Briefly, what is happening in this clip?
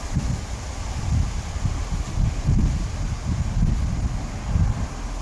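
Wind buffeting the phone's microphone in low, uneven rumbling gusts.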